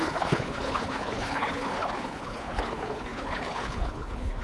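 Pool water splashing from a small child swimming on her back, with kicking feet and arm strokes churning the surface, over a steady rushing hiss.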